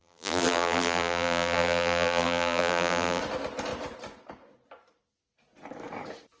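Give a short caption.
1957 Craftsman two-stroke mower engine: a short hiss of starting fluid sprayed into the intake.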